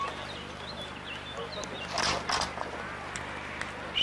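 Two thumps about a third of a second apart just past halfway, as a pole vault ends on the foam landing mat. Near the end, a loud whistle is blown in a warbling trill.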